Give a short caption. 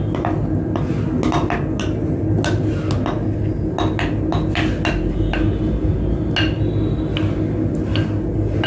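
A spatula clicking and scraping against a bowl as thick batter is scraped out and poured.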